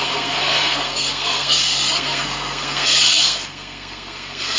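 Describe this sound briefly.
Pressure-washer spray striking the car's outside, heard from inside the closed cabin: a hiss that swells and fades again and again as the spray sweeps across the body, over a steady low hum.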